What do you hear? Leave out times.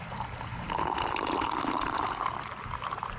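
Coffee poured from a French press into a ceramic mug, the stream of liquid splashing into the cup.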